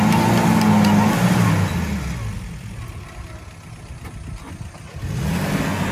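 Maruti Suzuki Gypsy 4x4's engine revving under load as it climbs a rocky bank. The revs rise for about two seconds, ease off, and climb again near the end.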